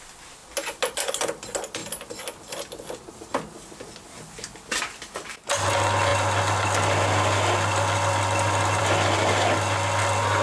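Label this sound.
lathe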